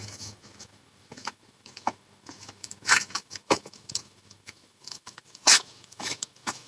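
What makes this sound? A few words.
brushwood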